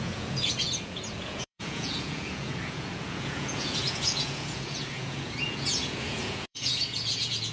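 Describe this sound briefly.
Many caged songbirds chirping and tweeting over one another, over a steady low rumble of background noise.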